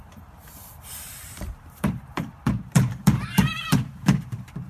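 Plastic toy chest lid being banged down over and over: a run of hollow knocks, about three a second, starting about one and a half seconds in. Near the middle of the run comes a short rising squeal.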